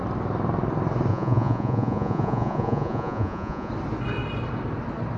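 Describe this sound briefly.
Motorcycle engine running steadily at low revs.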